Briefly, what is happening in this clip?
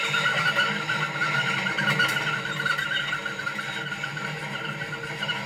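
Invented instruments, a bowed metal rod and a long tube with a large resonator worked by hand, make a sustained squealing drone.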